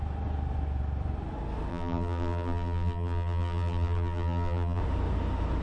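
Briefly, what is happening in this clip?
A vehicle travelling along a street, heard as a steady low rumble with a single motor whine on top.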